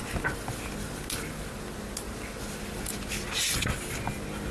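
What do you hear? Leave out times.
Book-annotating handling sounds: a string of small, sharp clicks and taps from plastic gel pens and a clear plastic sticky tab being handled over a hardcover book.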